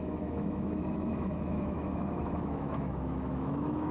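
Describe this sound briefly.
Kubota compact track loader's diesel engine running under load as it pushes dirt, a steady hum whose pitch dips and recovers several times as the load changes.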